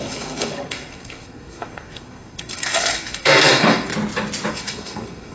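Steel tape measure extended and held up against a bent EMT conduit stub: metallic clicks and rattling of the blade, with a louder burst of clattering about three seconds in, then a few lighter clicks.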